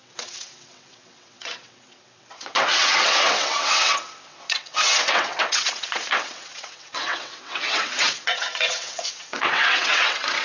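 Thin, rusted sheet-metal roofing being scraped and pried at with a hammer: irregular metallic scraping, crunching and clanking. It starts about two and a half seconds in, after a quiet moment.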